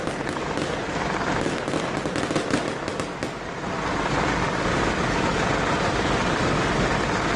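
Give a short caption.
Fireworks display: a dense, unbroken barrage of firework bangs and crackling from volleys of comets and stars.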